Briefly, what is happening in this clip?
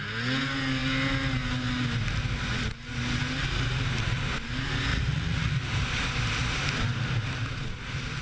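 Lynx Rave RE 850 E-TEC snowmobile's two-stroke twin engine revving up and easing off several times as the sled accelerates and slows along the track.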